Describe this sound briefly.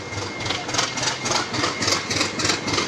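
TEM2 diesel-electric shunting locomotive passing close by with a container train.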